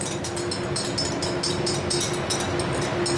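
A utensil scraping and clicking quickly and irregularly against bowls as egg yolks are scraped from a small bowl into a metal bowl set over a water bath, with a steady low hum underneath.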